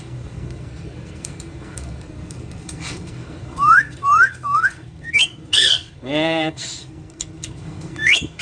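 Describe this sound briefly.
Indian ringneck parakeet whistling and chattering.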